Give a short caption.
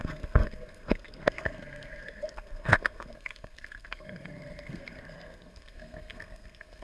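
Underwater sound picked up by a GoPro HERO3 Black in its waterproof housing: muffled water movement.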